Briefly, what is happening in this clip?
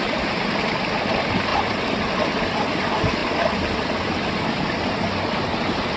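A small waterfall spilling over boulders: a steady, unbroken rush of water.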